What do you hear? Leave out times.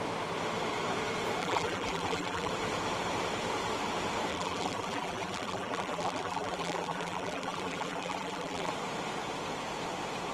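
Steady cab noise of a Peterbilt 379 semi truck driving on a wet road in the rain.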